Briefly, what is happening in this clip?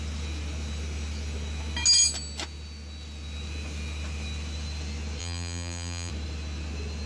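Scattered metallic clinks and knocks of hand tools and steel suspension parts while a pickup's front spindle is fitted, over a steady low hum.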